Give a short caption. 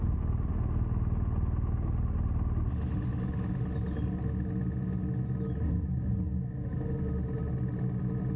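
BMW R1200GS flat-twin motorcycle engine running steadily under way, with road rumble.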